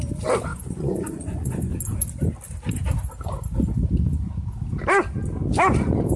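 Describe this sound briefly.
Dogs barking.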